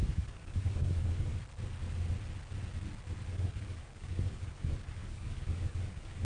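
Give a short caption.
Low, uneven rumble on the microphone.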